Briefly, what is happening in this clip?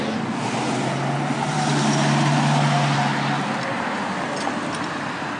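Road traffic noise from cars passing and idling in slow, backed-up traffic.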